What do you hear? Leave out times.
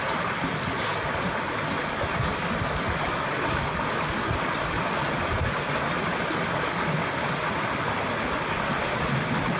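Shallow stream flowing steadily over a stony bed, an even rushing babble of water.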